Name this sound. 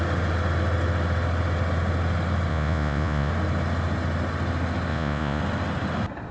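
motor grader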